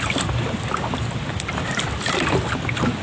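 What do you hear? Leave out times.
Water lapping against the hull of a small drifting outrigger canoe.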